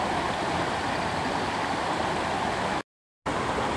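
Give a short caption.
Creek water rushing steadily over rocks.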